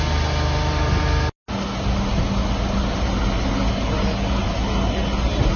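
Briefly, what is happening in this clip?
Emergency vehicles' engines idling steadily, with a continuous hum.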